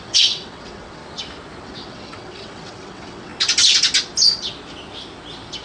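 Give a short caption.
Eurasian tree sparrows chirping.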